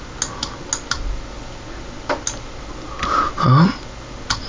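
A handful of sharp computer mouse and keyboard clicks, most of them in the first second, with a short rising vocal "hm" from a man about three and a half seconds in.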